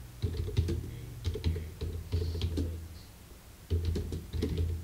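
Typing on a computer keyboard: irregular keystrokes entering a line of text, with a brief pause a little after three seconds in.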